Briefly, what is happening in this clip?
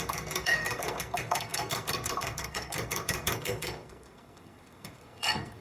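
Metal fork beating raw eggs in a ceramic bowl.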